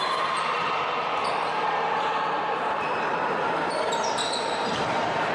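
A handball bouncing on the hard court floor of an indoor sports hall, with brief high shoe squeaks near the start and near the end, over a steady, echoing background din from the hall.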